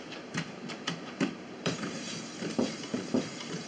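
Wooden pestle working crushed pokeberries in a cone-shaped metal ricer: a string of irregular knocks and taps of wood against the perforated metal cone.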